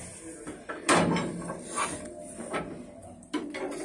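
Several metallic knocks and clanks from the fittings in a steam locomotive cab as they are handled. The loudest comes about a second in and another right at the end, with fainter ones between.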